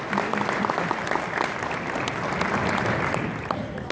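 Audience applauding a performer's introduction, the clapping thinning out about three seconds in and ending with a few scattered single claps.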